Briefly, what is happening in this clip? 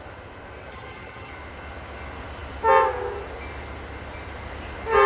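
Amtrak diesel passenger locomotive approaching and sounding its multi-note air horn.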